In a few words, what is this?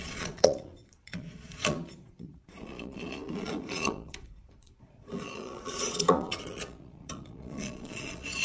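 wax scraping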